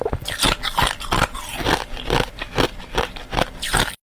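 Thin ice being chewed close to a lapel microphone: a run of sharp, irregular crunches, a few each second.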